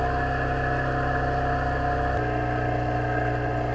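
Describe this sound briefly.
Boat's outboard motor running steadily at cruising speed.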